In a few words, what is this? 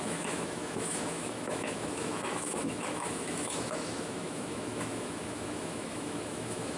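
puzzle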